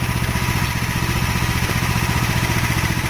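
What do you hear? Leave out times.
Engine of a BCS 853 walk-behind two-wheel tractor running steadily as it pulls a disk hiller along a bed.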